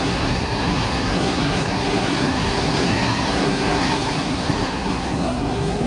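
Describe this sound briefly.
Ocean surf on the beach.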